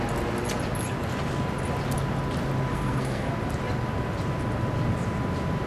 Schiffshebewerk Niederfinow - the city, the country & me: noise of the boat lift
noise of boat lift
the city, the country & me: september 5, 2010
5 September 2010, ~14:00